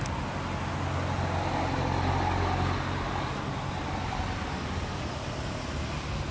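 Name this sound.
vehicle engine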